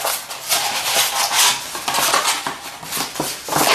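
A sheet of paper being crumpled and scrunched into a ball by hand, giving irregular crackling and rustling.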